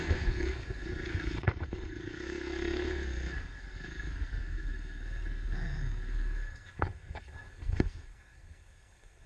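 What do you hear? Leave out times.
KTM 450 XC-F single-cylinder four-stroke dirt bike engine working at low revs up a steep rocky trail, its note rising and falling with the throttle. Tyres and chassis clatter and knock over rocks throughout.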